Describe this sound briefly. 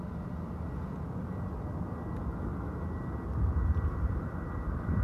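Boeing 747's jet engines heard from far off on landing approach: a low rumble that swells and dips.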